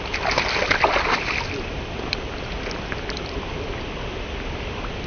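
Steady low wind rumble on the microphone, with a short burst of crackling and rustling from about half a second to one and a half seconds in and a few faint clicks after.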